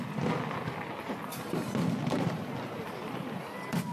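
Aerial firework shells bursting overhead: about eight sharp bangs at uneven intervals, some in quick pairs and triplets.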